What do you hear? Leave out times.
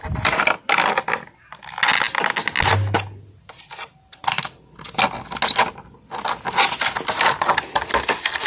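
Plastic and cardboard toy packaging being pulled, torn and crinkled by hand in irregular stop-start bursts.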